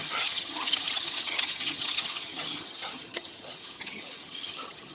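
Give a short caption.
Splashing water from a dog coming out of a shallow creek and shaking the water from its coat. A loud hiss of water sets in suddenly.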